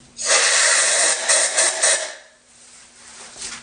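A hollowing tool's cutter cutting inside a small wooden vessel spinning on a lathe: a loud, rough hiss for about two seconds, then it fades, leaving a faint steady hum of the running lathe.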